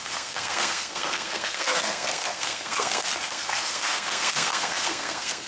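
Army Gore-Tex shell jacket fabric rustling in a series of short swishes as the hood is pulled up and the collar closed over the face.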